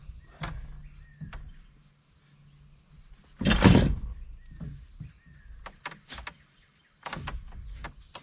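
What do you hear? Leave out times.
Wooden wall frame knocking and thumping as it is raised and set against the framing.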